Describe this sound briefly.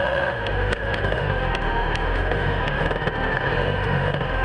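Beta 300 RR two-stroke enduro motorcycle engine, heard close up from the handlebars, revving up and down as the bike is ridden over rough dirt trail, with frequent knocks and rattles from the bike going over the ground.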